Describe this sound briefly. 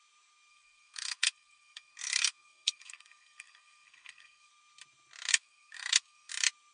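Metal bar clamps being slid along their bars and tightened down on a glue-up.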